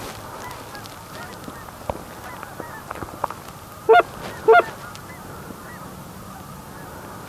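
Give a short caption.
Goose honks.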